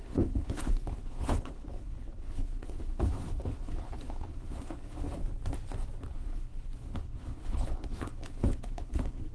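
Cowboy boots stepping and stomping on a pair of leather work boots on a hardwood floor: irregular thuds, knocks and scuffs.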